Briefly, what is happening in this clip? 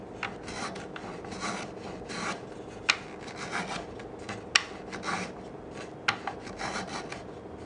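Sandpaper on a small wooden block rubbed by hand along the edge of a walnut tray frame: a quick run of short sanding strokes.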